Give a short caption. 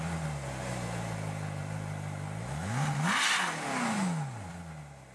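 Car engines in two short clips. First an engine is revved, its pitch falling and rising.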